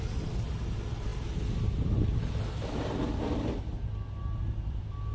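Engine of a ride-on truck-wash machine running steadily under a rushing hiss of the washing, which drops away about three and a half seconds in. A click and a short high beep come near the end.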